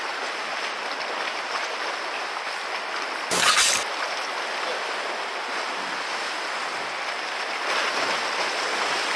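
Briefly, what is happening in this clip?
Steady wash of the sea against a rocky shore.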